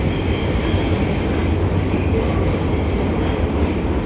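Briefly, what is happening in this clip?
R160A (Alstom-built) New York subway car running between stations, heard from inside the car with the air conditioning off: a steady loud rumble of wheels on rail.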